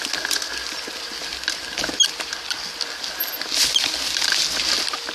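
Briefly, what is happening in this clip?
Mountain bike rolling fast down a leaf-covered dirt forest trail: the hiss of the tyres over leaves and dirt, with frequent sharp clacks and rattles as the bike hits bumps and roots.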